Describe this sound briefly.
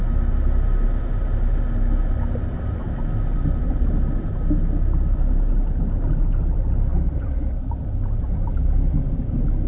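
Underwater ambience in a shallow pond: a steady low rumble that swells and eases slowly.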